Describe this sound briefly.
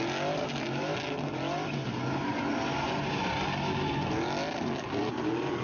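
Pickup truck engines revving hard while drifting, their pitch rising and falling again and again over a steady squeal of sliding tires.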